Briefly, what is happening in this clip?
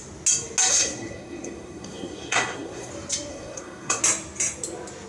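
A metal spoon scraping and clinking against a steel plate and a serving plate while chopped herbs and chillies are pushed off.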